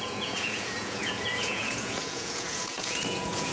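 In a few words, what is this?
ambience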